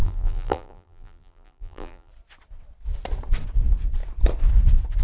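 Tennis ball and player's feet on a clay court: one sharp pop of a ball being struck or bounced about three-quarters of a second in, a quiet spell, then a run of lighter knocks and footsteps over a low rumble.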